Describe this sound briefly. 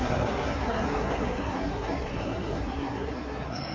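Class 33 diesel locomotive D6575 running past close by, its Sulzer eight-cylinder engine giving a steady low drone over rail and wheel noise.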